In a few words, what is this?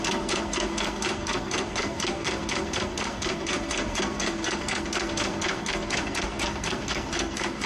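ticking mechanism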